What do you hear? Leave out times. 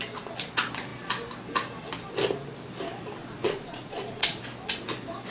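Close-miked chewing of panipuri (puchka).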